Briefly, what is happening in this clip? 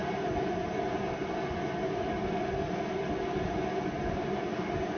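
Steady machine hum, a constant drone with several held tones that does not change.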